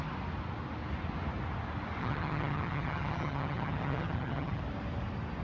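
Steady urban street ambience of road traffic, with a low rumble that swells a little about halfway through.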